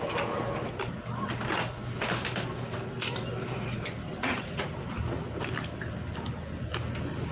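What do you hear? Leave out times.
Balut eggshell being cracked and picked off by fingers.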